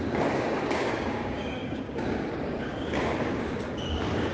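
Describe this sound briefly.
A squash rally: the rubber ball struck by rackets and smacking off the walls in quick, irregular knocks, with short squeaks of court shoes on the wooden floor between hits.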